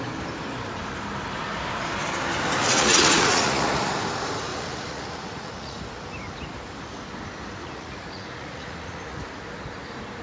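A car passing on the road: its tyre and engine noise swells to a peak about three seconds in and fades away, over a steady background hum of traffic.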